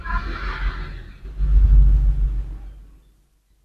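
Hands rubbing the hair and scalp during a head massage: a rustling swish for the first second and a half, then a loud low rumble that fades out about three seconds in.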